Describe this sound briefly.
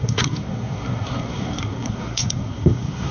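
Plastic lid of a tub of flooring adhesive being pried off by hand: irregular sharp clicks and snaps as the rim is worked loose.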